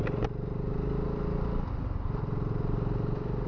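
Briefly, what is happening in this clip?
BSA Gold Star 650 motorcycle running under the rider, pulling away and accelerating through the gears.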